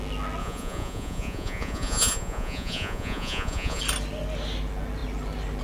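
Small birds chirping in the background, with two sharp metallic clicks, about two seconds in and about four seconds in, as nuts are set onto the bolts of a steel U-clamp on the antenna mast pipe.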